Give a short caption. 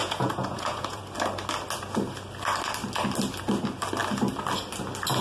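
Hands handling a fibreglass vertical antenna and its plastic-wrapped parts: irregular rustling of plastic with light clicks and taps throughout.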